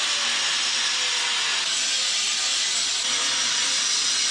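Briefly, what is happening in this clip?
Angle grinder with a cutoff wheel cutting through the rusted steel ladder rack, a loud steady hissing grind over a faint motor whine.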